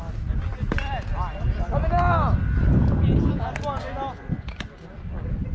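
Voices of people chatting at a distance, over a steady low rumble, with one sharp knock about a second in.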